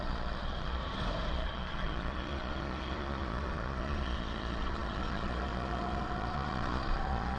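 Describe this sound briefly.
Sodi rental go-kart engine running flat out in the race, heard on board. Its pitch rises and falls slowly with the throttle through the corners.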